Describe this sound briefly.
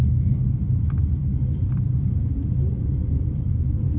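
Turbocharged 4.3-litre Vortec V6 idling, heard as a steady low rumble inside the truck's cab while it creeps forward.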